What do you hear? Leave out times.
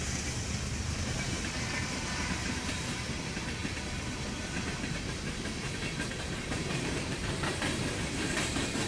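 BNSF diesel locomotives on an empty grain train sound their horn in a series of long blasts at the grade crossing over a steadily rising engine rumble.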